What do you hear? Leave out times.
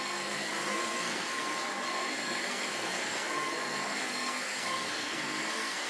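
Dyson V6 Absolute cordless stick vacuum switched on and running steadily, its main powerhead going over carpet: an even rush of air with a steady high whine.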